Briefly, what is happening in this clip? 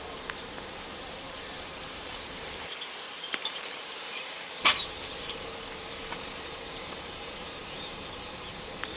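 Insects chirping and buzzing in the grass over a faint steady hum.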